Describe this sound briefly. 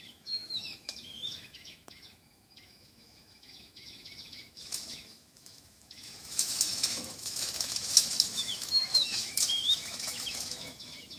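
Wild elephant pushing through dry scrub and leaf litter.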